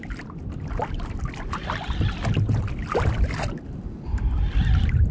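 Irregular small knocks and clicks from a sit-on-top fishing kayak and the angler's tackle, over a low rumble of wind and water on the microphone.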